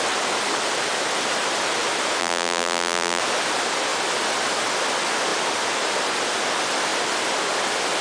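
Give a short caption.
Waterfall rushing down steep rock slabs into a pool: a loud, steady sound of white water, unchanging throughout.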